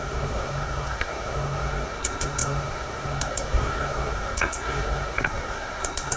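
Scattered sharp clicks from working a computer, in small groups of two or three through the second half, over a steady faint hum.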